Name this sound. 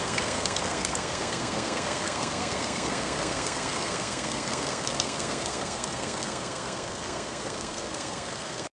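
rain sound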